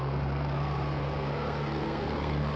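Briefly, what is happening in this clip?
Eight-wheeled truck's diesel engine running hard under load, loud and steady in pitch.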